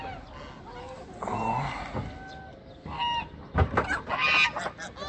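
Free-range hens clucking and calling several times. A sharp thump comes about three and a half seconds in.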